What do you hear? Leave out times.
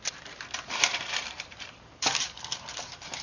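Paper flour bags crinkling and rustling in repeated bursts as cake flour and bread flour are handled and measured out.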